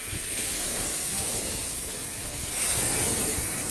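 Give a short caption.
Small Black Sea waves breaking and washing in at the shoreline.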